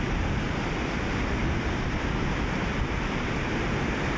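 Sea surf washing over a boulder shore, a steady loud rush of waves, with wind rumbling on the microphone.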